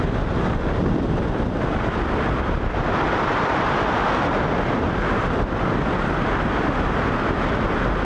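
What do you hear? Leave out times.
Steady rush of wind over the microphone from a moving car, with road and engine noise underneath.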